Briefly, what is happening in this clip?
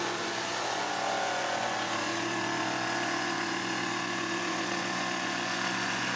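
A corded DeWalt jigsaw runs steadily, its blade cutting through a wooden board.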